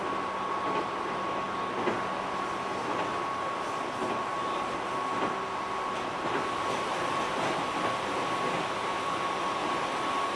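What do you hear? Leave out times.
Onboard running sound of a JR 205 series 600 subseries electric train: a steady rumble of wheels on rail with a whine held at one steady pitch, the train cruising at a constant speed.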